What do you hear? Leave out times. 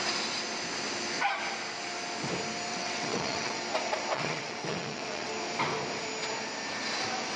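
Dry ice production machine running.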